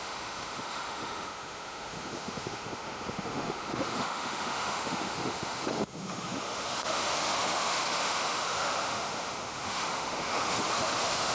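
Surf washing in and wind buffeting the microphone: a steady rushing noise that grows louder in the second half, with a brief drop and a single click a little past halfway.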